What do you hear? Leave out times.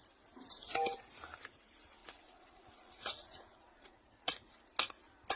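Hand digging in dry soil with a sickle: a dozen or so short, sharp scrapes and chops of the blade into the dirt.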